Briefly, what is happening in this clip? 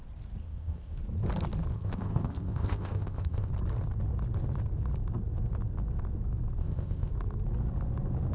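Steady wind buffeting on the microphone while a bike rides a rough gravel and dirt trail, with scattered knocks and rattles from the bumps.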